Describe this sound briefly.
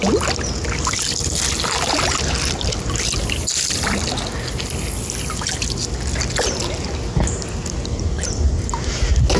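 Kayak paddle strokes: the blade dipping into and lifting out of the river, giving irregular splashes and trickling drips.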